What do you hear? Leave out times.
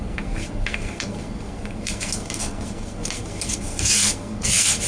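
Paper being rubbed in repeated strokes, smoothing glued collage pieces flat onto a board. A few light handling ticks come first.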